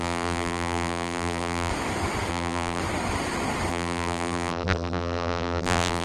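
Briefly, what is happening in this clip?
Steady wind noise rushing across the microphone.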